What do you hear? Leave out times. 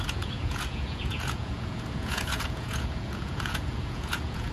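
Plastic Rubik's Cube being twisted by hand, its layers turning with quick, irregular clicks that come in runs of several turns, over a steady low rumble.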